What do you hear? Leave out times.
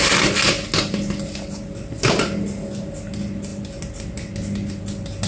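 A plastic scraper rubbing powdered food colouring through a fine mesh sieve.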